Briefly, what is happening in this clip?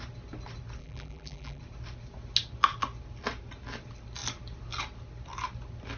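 Close-up chewing and crunching of raw celery and carrot sticks: irregular crisp crunches between quieter chewing.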